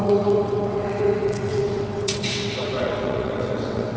Montreal: Lachine Canal: Silo - Lachine Canal: Silo
Broken leaded glass shards falling twelve stories down in an empty silo. A hatch in the floor that leads down, down, down; impossibly vast and dark. The only way to hear the size of the space is to sing and to throw, so we do. The structures around the silos crack and cave in, but the giant cement cylinders stand like Ozymandias at the edge of the canal.